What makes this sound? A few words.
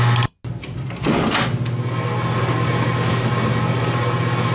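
light switch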